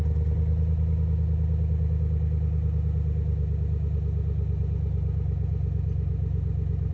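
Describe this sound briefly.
Chevrolet Silverado 5.3-litre V8 idling through a Flowmaster muffler and turned-down tailpipe on its first start of the day.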